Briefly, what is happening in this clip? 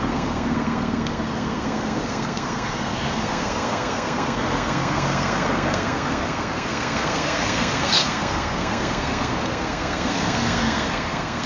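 Road traffic going by on a street, a steady rumble of passing cars and trucks.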